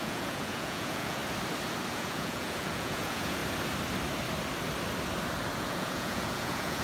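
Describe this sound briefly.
Ocean surf breaking and shallow wash running over sand: a steady rush of water.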